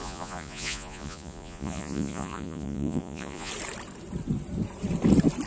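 Water sloshing and splashing as a person wades knee-deep through a shallow river, in irregular surges, the loudest about four and a half seconds in.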